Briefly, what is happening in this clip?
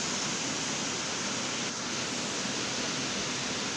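Steady rush of water pouring over a low concrete weir into the pool below.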